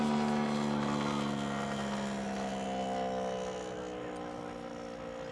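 Model aircraft propeller engine droning steadily, its pitch sinking slowly and the sound fading somewhat in the second half.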